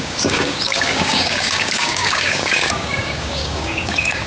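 Water splashing and trickling in a steel basin as hands rinse goat intestines, running them through the fingers.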